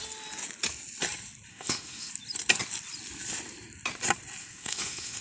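Hand hoes with steel blades chopping and scraping into dry, cloddy field soil, loosening it between sugarcane rows: irregular sharp strikes about once or twice a second.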